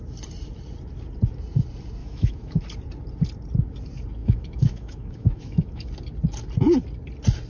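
Close-range chewing of a mouthful of pasta salad: soft low thumps about twice a second, with a brief hummed 'mm' about six and a half seconds in.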